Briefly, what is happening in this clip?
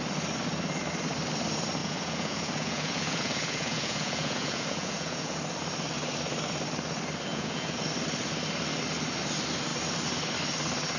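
Military turbine helicopter running close by.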